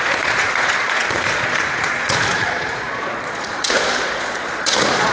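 Irregular sharp clacks and knocks of kendo bamboo swords (shinai) pressing and knocking together, mixed with footfalls on the wooden gym floor, over a steady background murmur in the hall.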